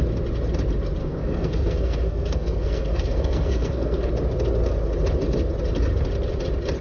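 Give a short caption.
Off-road vehicle driving over a gravel dirt trail, heard from inside the cab: a steady low rumble of engine and tyres on the rough surface, with constant small clicks and rattles from gravel and the body.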